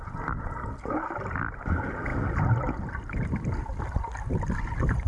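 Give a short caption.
Muffled underwater water noise picked up by a camera held underwater while snorkeling: churning, gurgling water movement with irregular low thumps and knocks, all dull and bass-heavy with little treble.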